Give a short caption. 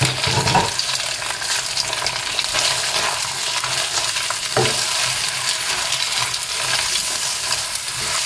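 Meatballs, fish cake, crab sticks and onion sizzling in hot oil in a wok as they are stir-fried with a slotted plastic spatula, a steady frying hiss with a couple of knocks.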